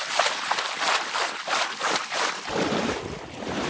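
Repeated splashing and sloshing of water as a person wades through a flooded river. About two and a half seconds in, wind starts buffeting the microphone with a low rumble.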